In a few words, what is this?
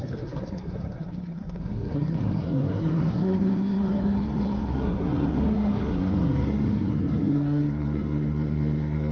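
outboard motor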